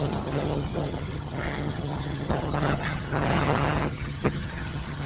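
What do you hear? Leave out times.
Mountain bike descending fast on a dirt trail: wind rumbling on the GoPro's microphone, with tyre noise and short rattles and knocks from the bike over bumps.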